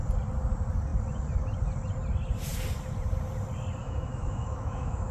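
Outdoor ambience of insects chirping and buzzing faintly, with a brief high hiss swelling up about two seconds in, over a steady low rumble.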